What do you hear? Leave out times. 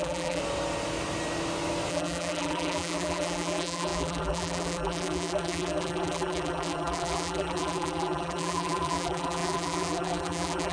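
Meitetsu 6000 series electric train running, heard from inside the leading car.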